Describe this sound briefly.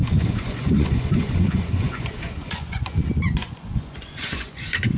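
Air pistol shots at a paper target.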